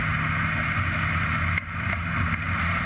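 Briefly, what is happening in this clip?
Open-wheel dirt-track race car engine at racing speed, heard from the cockpit, its pitch rising on the straights and falling into the turns over a steady rush of wind and road noise.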